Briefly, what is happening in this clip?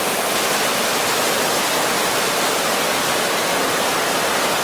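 Huka Falls: the Waikato River rushing through a narrow rock chasm as a steady torrent of white water, heard as an even, unbroken rush with little deep rumble.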